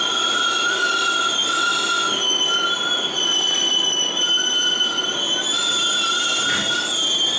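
New York City Subway R142A car's steel wheels squealing steadily on the rails over the car's running rumble, as the train rolls slowly along a station platform.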